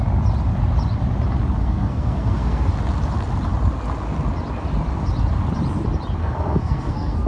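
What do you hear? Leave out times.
Wind rumbling on the microphone over steady outdoor street and traffic noise, with faint voices in the background.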